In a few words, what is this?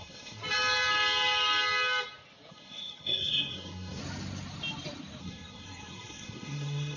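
car horn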